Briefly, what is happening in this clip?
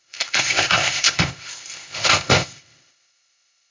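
Knocks and clatter of a partly disassembled PS4 Pro's metal chassis and circuit board being flipped over and set down on a workbench.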